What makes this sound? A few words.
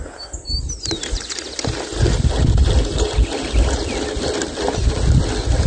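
wind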